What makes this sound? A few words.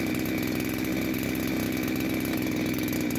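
chainsaw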